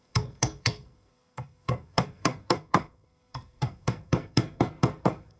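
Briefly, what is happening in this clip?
Upholstery tack hammer driving tacks through an edge roll into a chair's wooden seat frame.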